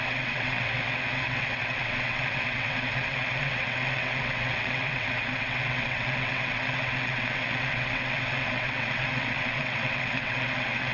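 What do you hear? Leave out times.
Floatplane engine and propeller running steadily in flight, heard with a strong rush of wind over the outside-mounted camera.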